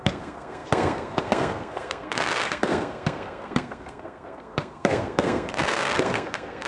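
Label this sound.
firework battery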